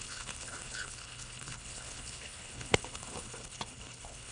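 Chopped onion sizzling in hot olive oil in an electric skillet as it is stirred: a steady sizzle with small crackles, and one sharp tap on the pan about three seconds in.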